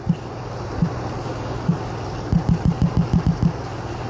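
Fingers tapping on a phone screen, picked up by the phone's microphone: three single taps about a second apart, then a quick run of about nine taps just past halfway. A low steady hum runs underneath.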